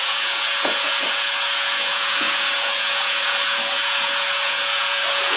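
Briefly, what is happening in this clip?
Homemade bucket shop vacuum running steadily: an airy rushing hiss with a steady whine, sucking up sawdust through its hose and nozzle.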